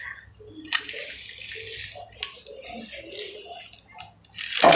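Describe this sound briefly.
Plastic toy packaging and a toy jeep being handled.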